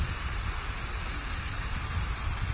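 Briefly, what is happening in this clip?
Fountain water jets falling into the basin: a steady hiss of splashing spray.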